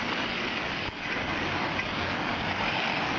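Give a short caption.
Steady hiss of skis sliding and scraping over packed snow on a downhill run.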